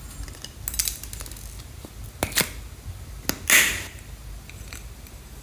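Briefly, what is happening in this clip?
Small plastic slime tub being twisted open: a few soft crackles and clicks.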